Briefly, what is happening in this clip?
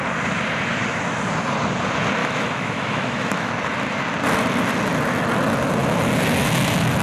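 JF-17 Thunder fighter's single Klimov RD-93 afterburning turbofan at full power for an afterburner takeoff.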